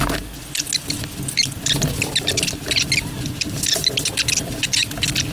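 Quick, irregular light taps of typing on a smartphone's touchscreen keyboard, in bursts, with a soft bump just under half a second in over a faint low hum that stops near the end.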